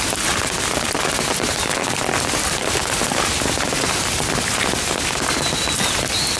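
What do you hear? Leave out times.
Heavy downpour falling on trees, undergrowth and a gravel path: a dense, steady hiss with many close drops striking sharply throughout.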